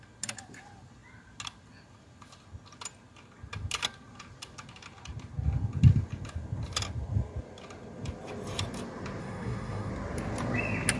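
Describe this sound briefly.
Scattered small metal clinks and rattles of tools and parts being handled in a car's engine bay, with a few sharper knocks.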